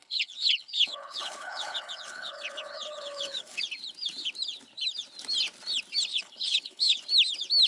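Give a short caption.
Silkie chicks peeping: a continuous stream of short, high, rapid peeps from several chicks at once.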